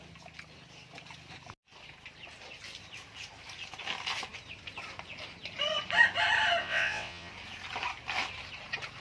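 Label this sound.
rooster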